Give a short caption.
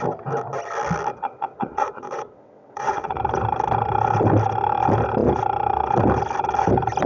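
Bicycle wheeled slowly across a railway footpath crossing, with scattered knocks and rattles as it rolls over the rails and crossing panels up to the gate.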